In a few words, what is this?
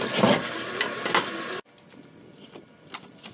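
circular saw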